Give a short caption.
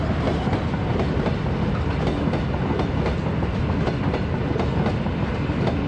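Freight train of Fas hopper wagons rolling past at close range, a steady heavy rumble with the wheels clattering over the rail joints.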